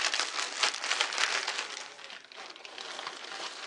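Clear plastic zip-top bag crinkling as it is handled, louder in the first two seconds and fainter after.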